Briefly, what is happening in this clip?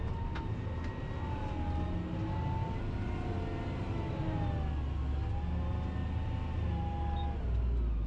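Fendt tractor engine running, heard from the cab.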